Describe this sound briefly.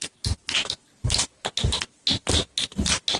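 A class of young children imitating a thunderstorm shower with their hands.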